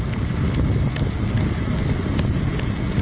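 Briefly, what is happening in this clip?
Wind buffeting the microphone of a camera riding on a moving bicycle, a steady low rumble.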